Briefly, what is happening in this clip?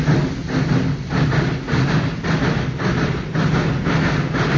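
South Australian Railways 400 class Beyer-Garratt, an articulated narrow-gauge steam locomotive, starting off with a heavy ore train.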